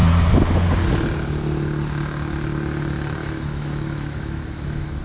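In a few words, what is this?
diesel locomotive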